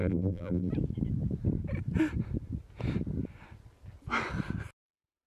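A man's laughter and excited breathy vocal sounds, cutting off abruptly to silence about four and a half seconds in.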